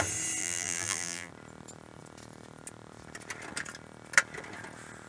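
A steady machine hum and whine cuts off suddenly about a second in. After it come scattered light clicks and clinks of small tools being handled in a drawer of drill bits, the sharpest about four seconds in.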